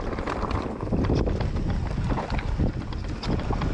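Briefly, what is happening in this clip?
Wind buffeting the microphone of a camera riding on a Commencal Meta enduro mountain bike on a trail descent, with frequent short knocks and rattles from the bike over rough ground.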